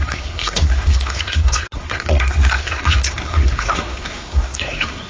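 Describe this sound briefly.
Water splashing and sloshing in a stainless steel bowl as raw pork is washed and rubbed by hand.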